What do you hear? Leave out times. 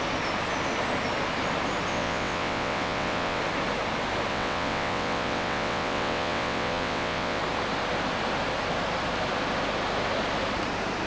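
Steady rushing noise of a fast-flowing river.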